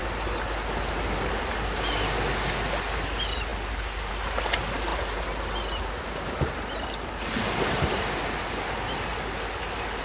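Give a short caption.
Small waves lapping and washing up a sandy beach in a continuous hiss of surf, swelling and easing as each wave breaks and runs up the sand.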